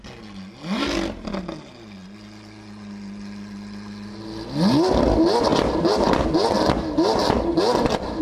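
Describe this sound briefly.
Lamborghini Aventador's 6.5-litre V12 through a Capristo cat-less straight-pipe exhaust, revved while standing.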